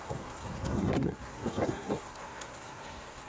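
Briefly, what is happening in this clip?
Wind rushing over the microphone of a camera carried on a moving road bicycle, with road noise underneath.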